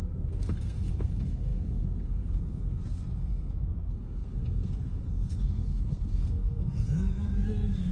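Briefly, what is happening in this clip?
Car driving along a dirt road, heard from inside the cabin: a steady low rumble of engine and tyres.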